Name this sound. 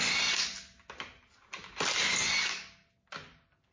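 impact wrench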